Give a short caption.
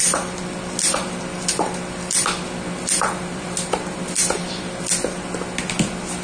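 Fresh taro (gabi) leaf stalks being cut into short pieces, each cut a crisp snip.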